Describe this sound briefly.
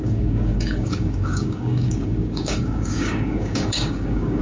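Close-miked chewing of a mouthful of rice and fried fish eaten by hand.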